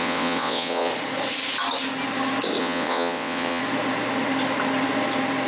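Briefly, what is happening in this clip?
Metal ladle clanking and scraping against a wok as noodles are stir-fried and tossed, with some sizzling, over a steady kitchen hum.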